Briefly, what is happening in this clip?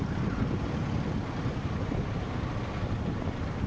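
Steady rumble of wind on the microphone mixed with street traffic, heard while riding along a city street.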